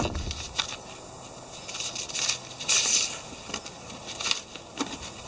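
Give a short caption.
A waterproof roll-top crash bar bag being handled and packed: its stiff fabric rustles and crinkles and scrapes.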